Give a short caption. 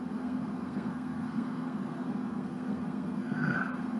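Steady low background hum.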